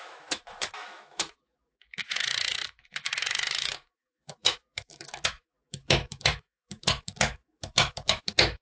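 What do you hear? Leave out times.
Small magnetic balls clicking and snapping together in quick clusters of sharp clicks, with short silent gaps between them.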